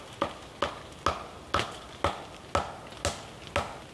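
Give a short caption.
A wooden peg being knocked into the ground with a short log used as a mallet.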